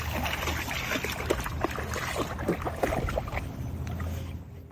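A dog wading through a shallow, stony creek, its legs making many small irregular splashes over a steady trickle of water. The sound fades out near the end.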